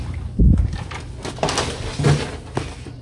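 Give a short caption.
A hotel room door being opened and walked through: a short rattle.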